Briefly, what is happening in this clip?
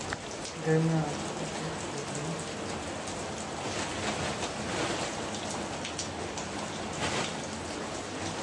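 Rain falling steadily, an even hiss with scattered drips and taps.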